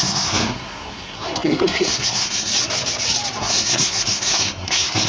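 Wet 400-grit sandpaper rubbed in repeated strokes over a plastic motorcycle fairing, scuffing the old paint before repainting. A brief louder knock comes about one and a half seconds in.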